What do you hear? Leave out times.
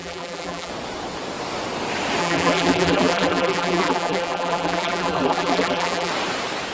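Sea surf breaking and washing in the shallows.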